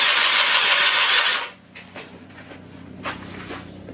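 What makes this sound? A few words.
scooter starter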